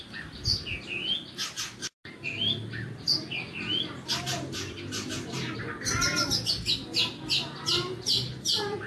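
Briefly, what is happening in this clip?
Long-tailed shrike (cendet) singing.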